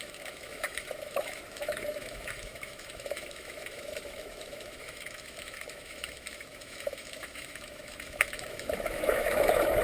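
Underwater ambience heard by a submerged camera: a steady hiss with scattered sharp clicks, swelling into a louder rushing noise about nine and a half seconds in, with a second short rush just after.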